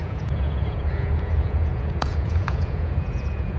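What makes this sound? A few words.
cricket bat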